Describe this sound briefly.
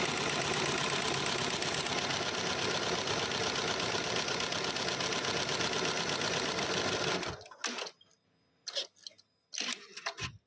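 Richpeace computerised embroidery machine stitching at speed, a fast, even clatter of the needle bar.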